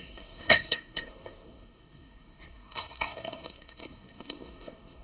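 Two sharp clinks of tableware near the start, then a crunchy bite into fried chicken about two and a half seconds in, followed by a softer crackle of chewing.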